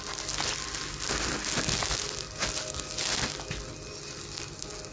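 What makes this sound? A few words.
fabric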